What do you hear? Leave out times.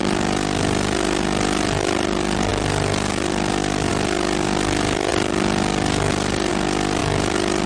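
A steady mechanical drone, like an engine running at constant speed, holding one pitch and level with no change.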